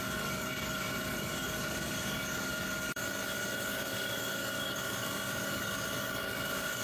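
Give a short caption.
Firefighting helicopter's engine and rotor running steadily, heard from aboard the helicopter as it flies with a water bucket slung below, with a steady whine over the din.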